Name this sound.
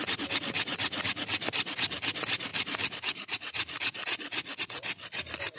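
hand saw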